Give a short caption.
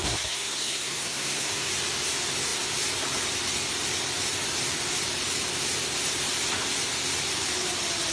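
Adhesive tape slitting and rewinding machine running over a constant rushing noise.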